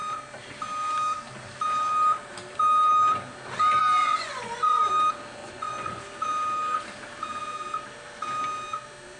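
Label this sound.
backup alarm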